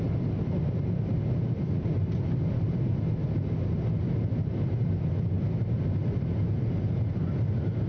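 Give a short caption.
Steady roar of a Boeing 747-8's GEnx-2B turbofans and the rushing airflow, heard inside the cabin during the climb after takeoff. It is deepest in the low range, with a faint steady high whine over it.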